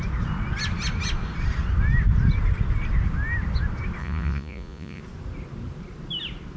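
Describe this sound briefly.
Birds chirping and calling in short, scattered notes over a low steady rumble.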